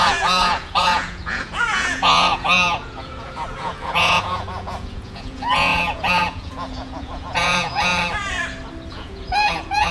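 Mallard ducks quacking: loud, nasal calls in short runs of two to four, repeated every second or two.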